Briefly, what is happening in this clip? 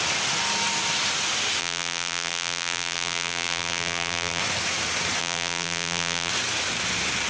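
Model trains running on a layout: a steady, even whir and rush of motors and wheels on the track, with a faint thin whine.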